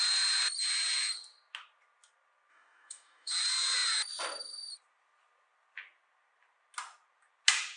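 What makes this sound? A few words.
power drill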